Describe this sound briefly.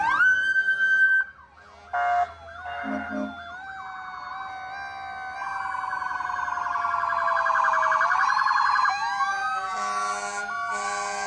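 Several emergency-vehicle sirens sounding at once in a passing parade, their tones wailing up and down and overlapping.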